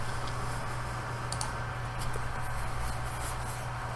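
A few light clicks of a computer mouse, two close together about one and a half seconds in and more near the end, over a steady low electrical hum.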